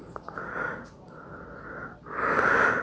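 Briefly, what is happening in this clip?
A person breathing close to a phone's microphone: a series of soft breaths.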